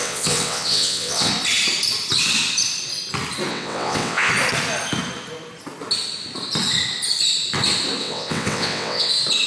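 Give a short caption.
Basketballs bouncing on a hardwood gym floor, repeated sharp impacts echoing in a large hall, with people's voices throughout.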